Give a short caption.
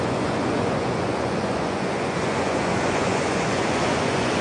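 Ocean surf breaking and washing up a sandy beach: a steady rushing wash that swells and eases slowly.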